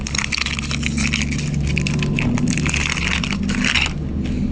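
Foil wrapper of a Magic: The Gathering booster pack crinkling in the hands as the pack is opened and the cards are pulled out; the crinkling dies down about four seconds in. A steady low hum runs underneath.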